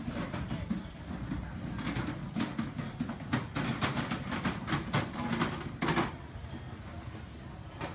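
Street-side ambience: a steady low traffic rumble with faint background voices, and a run of sharp clicks and clatter through the middle that dies down near the end.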